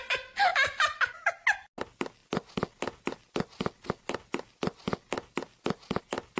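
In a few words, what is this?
sound effect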